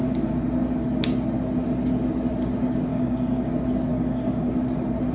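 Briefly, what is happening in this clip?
Fingernails scratching and picking at a flaky scalp through the hair.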